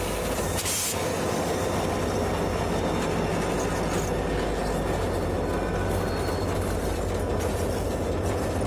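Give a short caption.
Freight train rolling past: its diesel locomotive and cars go by with a steady low rumble, the wheels squealing thinly and clicking over the rail joints.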